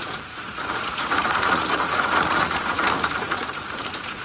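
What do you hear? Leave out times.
Steady rain falling and splashing, with thunder rumbling.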